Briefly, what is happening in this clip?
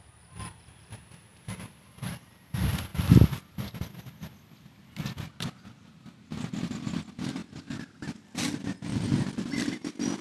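Leaves and stems rustling and crackling as someone moves through a patch of bean plants.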